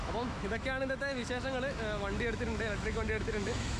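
Speech: a voice talking over a steady low background rumble.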